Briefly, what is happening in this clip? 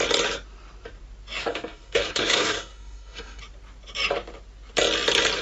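A string of short, irregular noisy sounds, about a dozen of them.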